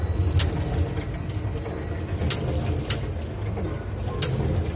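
Horizontal packaging machine running, its 750 W NMRV worm gear motors and chain-and-sprocket drives giving a steady low hum that pulses, with a sharp click a few times.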